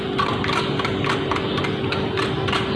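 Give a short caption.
Metal spoon scraping and tapping against a fine stainless-steel mesh strainer as peach gelatin glaze is pushed through it, making a fast, irregular run of small scratchy ticks.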